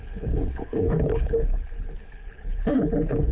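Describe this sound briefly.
Muffled underwater sound in a swimming pool: irregular bubbling, clicks and water movement over a low rumble, with a faint steady hum.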